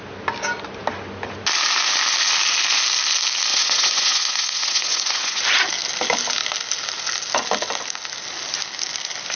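Sausages sizzling loudly in a stainless steel frying pan on a portable gas stove, starting suddenly about one and a half seconds in after a few light clicks, with occasional taps and scrapes of a fork in the pan.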